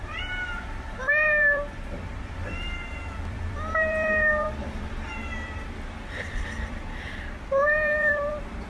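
Calico cat meowing over and over: a string of about seven short meows, one every second or two, each bending up and then down in pitch. The loudest comes about one and a half seconds in.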